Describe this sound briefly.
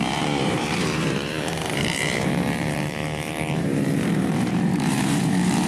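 Off-road motocross bikes racing on a dirt track, several engines revving up and down as riders accelerate and shift past.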